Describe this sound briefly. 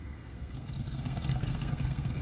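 Motorboat engines idling, with a faint steady whine above the low rumble.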